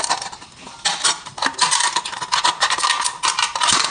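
Scissors cutting through the thin aluminium wall of a soda can: a rapid run of short snips and metallic crinkles, with a brief lull about half a second in.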